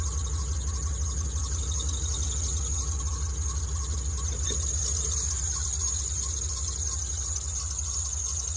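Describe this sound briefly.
Jeep Grand Cherokee ZJ's 5.9-litre Magnum V8 idling steadily with a constant high-pitched squeak from the accessory belt, which the owner puts down to the belt rather than the AC compressor.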